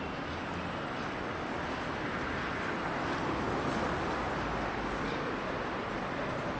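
Steady noise of a moving vehicle: an even, unbroken rushing sound with no clear engine pitch, a little louder past the middle.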